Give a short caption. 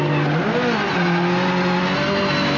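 Subaru race car's turbocharged flat-four engine revving hard from inside the cabin.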